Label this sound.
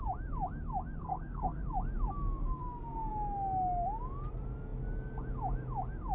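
police siren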